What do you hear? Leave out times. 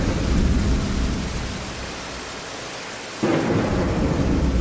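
Thunderstorm.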